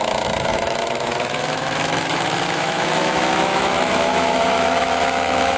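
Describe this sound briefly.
Paramotor engine and propeller droning as the powered paraglider flies overhead.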